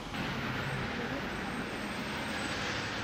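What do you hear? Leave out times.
Road traffic noise on a city street, a steady rush of passing vehicles.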